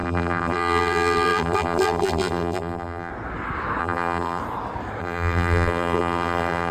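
Lorry horn sounding one long blast about half a second in, then four quick toots, followed by the rush of traffic passing close by.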